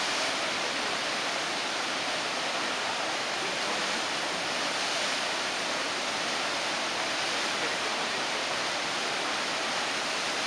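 Steady rushing of whitewater pouring through a standing river wave, the Eisbach wave, an even, unbroken water noise.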